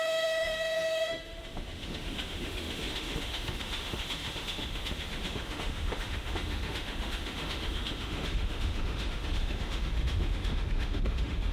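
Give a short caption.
Steam locomotive's whistle blowing, heard from a carriage window.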